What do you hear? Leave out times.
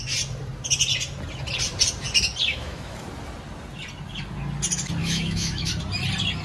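A flock of budgerigars chattering.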